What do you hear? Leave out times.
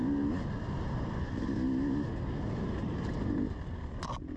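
KTM 250 EXC two-stroke dirt bike engine under riding load, its pitch rising and falling over and over as the throttle is worked.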